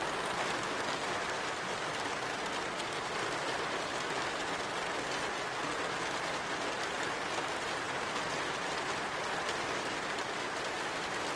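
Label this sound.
rain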